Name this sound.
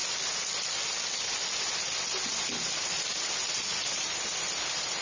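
rain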